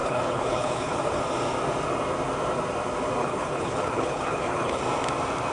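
Propane burner of a gas-fired raku kiln, running with a steady, loud rushing roar.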